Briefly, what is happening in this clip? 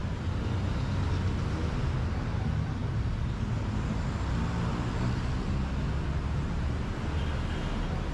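Road traffic on a multi-lane road below: a steady rumble of passing cars and motorcycles.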